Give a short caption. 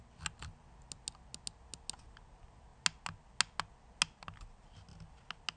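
Gaming mouse buttons clicking, irregular sharp clicks, some in quick runs: first a Mad Catz R.A.T. 8+.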